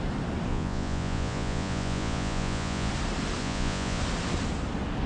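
Steady rushing of the Merced River's whitewater rapids below Vernal Fall, a continuous even roar of falling and churning water.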